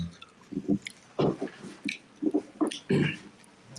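Close-up mouth sounds of someone chewing: a string of wet smacks and clicks, the strongest about one and a half and three seconds in.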